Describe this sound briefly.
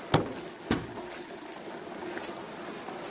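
Coconut water with dissolved agar agar boiling in a steel pan, a steady bubbling.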